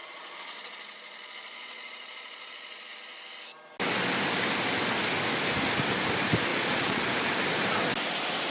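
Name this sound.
saw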